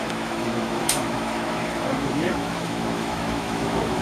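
Steady hum of an electric pedestal fan, with one short high click about a second in.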